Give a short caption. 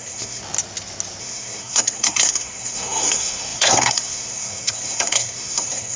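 Metal clinking and rattling of a fishing lure and its hooks as it is worked out of a small northern pike's mouth over a landing net. The sounds come as scattered sharp clicks.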